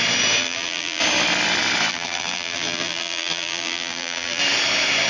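Vitek electric hand mixer running steadily, its beaters churning thick cake batter in a bowl.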